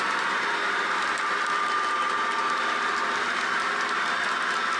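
S scale model freight train running along its track: a steady rolling noise with a few faint clicks.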